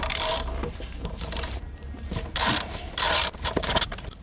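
Ratchet wrench clicking in several short runs as an 8 mm Allen socket undoes the mounting bolts of a motorcycle's front brake caliper.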